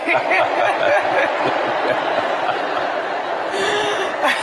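A large seated audience talking to one another and laughing, a hubbub of many overlapping voices. A woman laughs close to the microphone in the first second or so.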